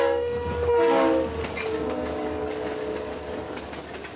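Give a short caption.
Diesel freight locomotives sounding their multi-chime air horns in several long blasts, some dropping in pitch as a locomotive passes, over the rumble of engines and wheels on the rails.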